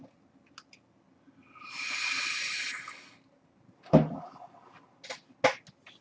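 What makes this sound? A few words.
hiss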